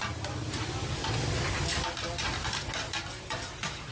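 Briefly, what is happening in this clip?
Sliced beef and onions sizzling in a large shallow pan as they are stir-fried, with a metal spatula and ladle scraping and clacking against the pan in quick, irregular strokes.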